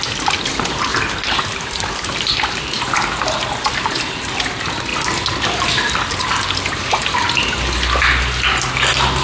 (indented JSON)
{
  "title": "Ulflingen, Luxemburg - Huldange, former railway tunnel",
  "date": "2012-08-07 15:30:00",
  "description": "Innerhalb eines alten, ehemaligen Eisenbahntunnels. Der Klang von Wasser, das die Steinwände des dunklen und kalten Tunnels herunterläuft und tropft.\nDer Tunnel befindet sich direkt an der Belgischen Grenze und wurde über die Zeit ein Refugium seltener Arten von Fledermäusen und steht daher unter dem Schutz des Luxemburgischen Naturschutz Verbandes. Durchdiese Massnahme wird eine europäische Fahrradwegroute hier unterbrochen.\nInside an old, former railway tunnel. The sound of water dripping down the stone walls inside the dark and cold tunnel. The tunnel is located directly at the Belgium border and has become a refuge for rare species of bats and is therefore protected by the nature conversation department of the gouverment of Luxembourg, which interrupts a european bicycle trail here.",
  "latitude": "50.16",
  "longitude": "6.04",
  "altitude": "541",
  "timezone": "Europe/Luxembourg"
}